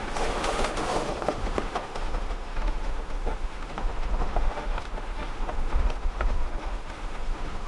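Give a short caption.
Vehicle driving along a gravel dirt road: a steady low rumble from the road, with the constant crunch and ticking of gravel under the tyres.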